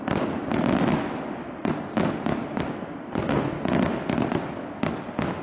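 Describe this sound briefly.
Aerial firework shells bursting in a steady barrage: many sharp bangs in quick succession, each trailing off into an echoing rumble.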